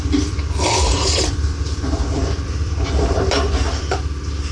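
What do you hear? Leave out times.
Rose-ringed parakeet pecking and scraping its beak at crumbs on a cloth bedspread as it eats.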